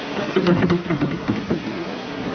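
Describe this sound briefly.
An engine running steadily.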